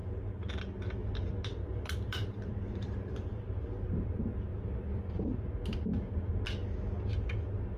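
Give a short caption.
Irregular small clicks, taps and rubbing from a geared DC motor and its wires being handled and pushed into a 3D-printed plastic cover, over a steady low hum.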